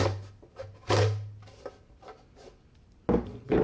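Hard plastic blade sheath sliding off a hedge trimmer's metal cutter blades, two short scraping rasps, then sharper knocks near the end as the sheath is set down on a wooden bench.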